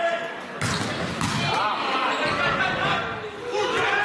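Volleyball struck hard twice, about a second in and again about half a second later, echoing in a sports hall: the serve and the first touch as a rally opens. Spectators' voices carry on underneath.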